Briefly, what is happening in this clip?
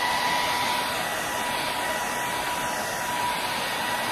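Handheld hair dryer running steadily: an even rushing blow of air with a thin, steady whine from its motor.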